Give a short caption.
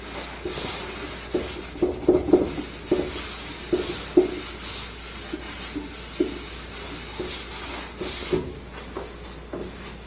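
Rag wiping naphtha across a freshly sanded wooden chest lid: an irregular cloth-on-wood rubbing with many soft knocks. This is the solvent wipe-down after sanding, lifting oils and showing the grain.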